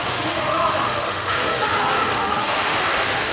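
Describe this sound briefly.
Badminton rackets striking a shuttlecock: sharp cracks at irregular intervals during rallies, over the chatter of voices in a large hall and a steady low hum.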